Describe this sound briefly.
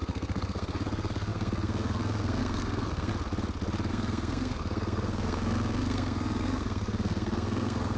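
Honda Dominator NX650's single-cylinder four-stroke engine running as the bike is ridden, its note rising and falling with the throttle.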